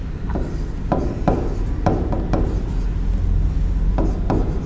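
Pen tip tapping and scratching on an interactive display screen as handwriting is written: a string of short, sharp ticks, about eight, over a steady low hum.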